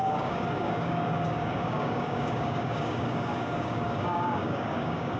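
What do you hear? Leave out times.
Korail Gyeongchun Line electric commuter train heard from inside as it brakes to a stop at a station.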